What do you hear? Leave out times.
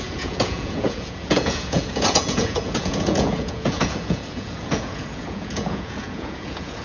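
Indian Railways passenger coaches of an express train rolling past as it pulls out of the station, with wheels clattering and clicking over the rail joints.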